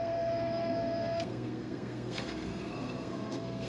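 Steady drone of a fishing party boat's machinery, with a thin steady whine over it that drops away about a second in and comes back fainter. A few faint clicks near the end.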